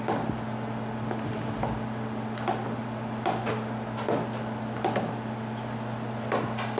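A spoon tapping and clinking against the mixing bowl and muffin pan as batter is scooped into the muffin cups: about ten sharp, irregular taps, roughly a second apart, with several close together near the end. A steady low hum runs underneath.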